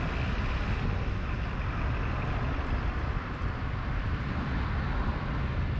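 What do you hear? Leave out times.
Wind buffeting the microphone of a camera riding along on a bicycle: a loud, steady low rumble.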